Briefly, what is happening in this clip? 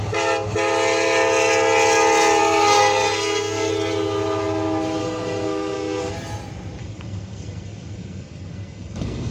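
Diesel locomotive horn of a CN SD70M-2 sounding a grade-crossing warning: a held chord of several notes in long, long, short, long, with the last blast held longest and loudest as the locomotive nears. A steady low rumble of the approaching train runs underneath.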